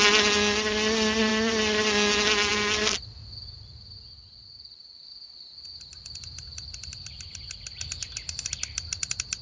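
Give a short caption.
Meadow insect sounds: a steady high-pitched cricket trill, a few short chirps.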